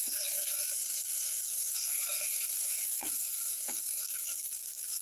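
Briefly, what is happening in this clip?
Shallots, garlic, ginger and mint leaves sizzling in hot oil in a steel pot while a plastic spatula stirs them, scraping and tapping against the pan.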